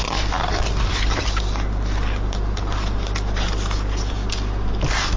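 A glossy paper brochure being handled and folded open, rustling and crinkling, with the densest bursts near the start and again near the end. A steady low hum runs underneath.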